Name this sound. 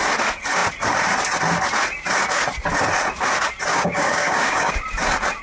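mortar scraping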